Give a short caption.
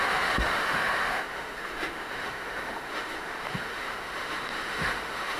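Rushing white water of a river rapid around an inflatable raft, with paddle splashes and a few short dull knocks.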